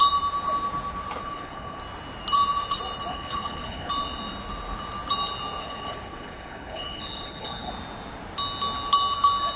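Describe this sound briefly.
Sheep bells clanking and ringing in irregular bursts as the sheep move and feed.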